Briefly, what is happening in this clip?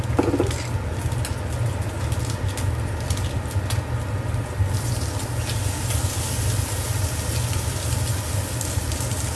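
Oil sizzling in a frying pan.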